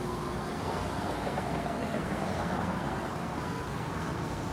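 Steady outdoor ambient noise heard from a high balcony, an even rumble and hiss with no distinct events.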